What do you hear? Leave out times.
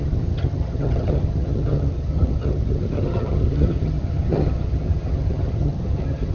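Empty coal cars of a freight train rolling past: a loud, steady rumble of steel wheels on the rails, with a few faint squeals and knocks.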